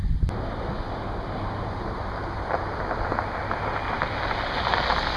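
Wind rumbling on the microphone for about a second. Then a steady hiss of a Kia Soul's tyres and engine on coarse asphalt as it approaches, growing a little louder near the end, with a few light ticks.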